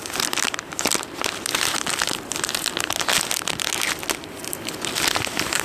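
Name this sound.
packaging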